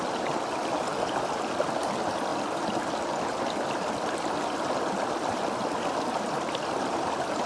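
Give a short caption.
Stream flowing fast over and between rocks, a steady, unbroken rush of water.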